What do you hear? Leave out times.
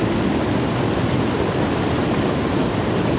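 Muddy stream rushing over a small waterfall close by: a loud, steady rush of water.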